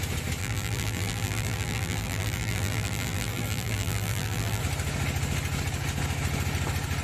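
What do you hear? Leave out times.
Band sawmill's engine running steadily, a constant low drone that does not change.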